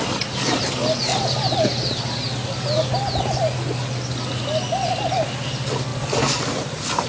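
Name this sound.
cow milking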